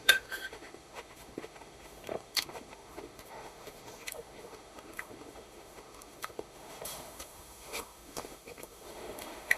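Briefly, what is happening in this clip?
Close-miked chewing of a mouthful of pasta with breaded chicken and meat sauce: soft, wet mouth sounds with scattered sharp clicks.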